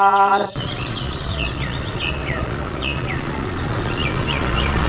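Birds chirping, many short falling chirps, over an open-air noise haze and a steady low engine rumble from a large farm tractor idling.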